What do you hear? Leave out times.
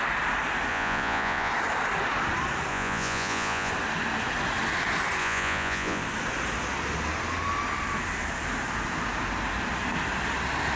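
Road traffic on a busy street, with cars passing close by one after another, each one swelling and fading as it goes past.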